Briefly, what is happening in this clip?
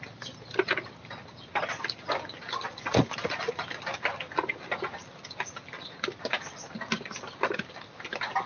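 Kitchen handling sounds as sweet potatoes are prepared at a counter: scattered clicks and light knocks.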